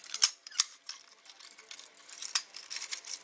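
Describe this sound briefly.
Metal keys on a keyring jingling and clinking, with sharp clicks, as a key is worked in the reset lock of a fire alarm pull station.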